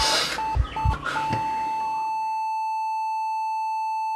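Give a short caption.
Patient heart monitor beeping with each heartbeat, with low heartbeat thumps and gasping breaths that grow louder.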